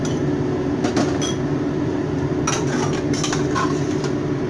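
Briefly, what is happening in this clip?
Metal spoon and spatula clinking and scraping against a frying pan and a small bowl, with scattered sharp clinks over a steady hum and hiss.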